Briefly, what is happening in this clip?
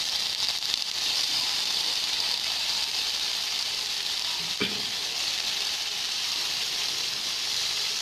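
Cubes of white tofu sizzling steadily in hot oil in a non-stick pan, a constant high hiss of frying.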